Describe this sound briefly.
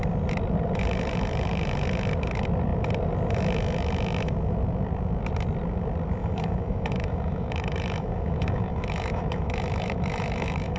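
Wind rushing over the onboard camera's microphone on a Hobbyking Cloud Surfer RC plane in flight. Under it is a faint, steady whine from its electric motor, which is throttled back.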